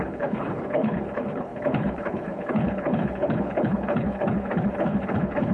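A Deutz F2M steel tractor's two-cylinder diesel engine, started by hand crank, runs with a clattering noise. A regular low firing pulse settles in about half a second in.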